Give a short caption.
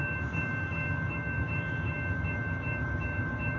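Diesel freight train approaching out of sight: a steady low rumble of the locomotives, with a faint steady high whine over it.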